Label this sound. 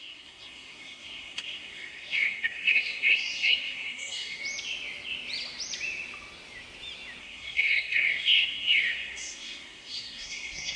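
birds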